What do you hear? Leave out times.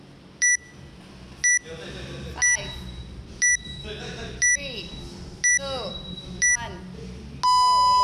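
Workout timer counting down.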